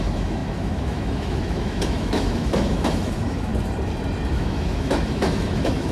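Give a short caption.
Norfolk Southern local freight train of boxcars and covered hoppers rolling past close by: a steady rumble and clatter of wheels on the rails.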